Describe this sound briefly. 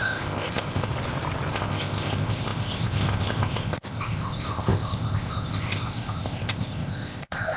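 Water trickling and splashing as lettuce leaves are washed and lifted dripping from a metal basin, with birds chirping in the background.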